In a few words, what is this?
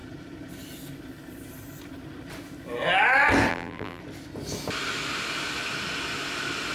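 sandal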